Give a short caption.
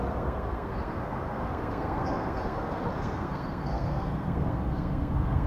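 Steady road traffic noise that slowly grows louder.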